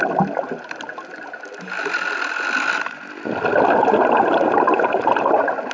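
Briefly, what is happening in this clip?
Muffled underwater rushing picked up by a camera below the surface.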